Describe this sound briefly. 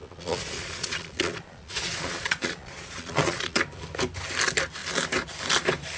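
Hands squishing slime. First a tub of rainbow cloud slime is pressed, giving a dense crackly fizz over a low hum.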